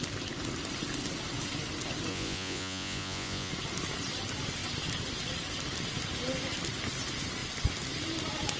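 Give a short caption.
Curry boiling hard in a metal pan over a wood fire: a faint, steady bubbling hiss with scattered small pops.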